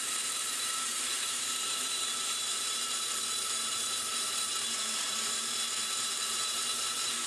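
High-speed porting grinder with a carbide burr running steadily while cutting inside the exhaust port of a KMJ 345cc big-block Chevy aluminum cylinder head. It makes a steady high whine as the burr grinds the port wall.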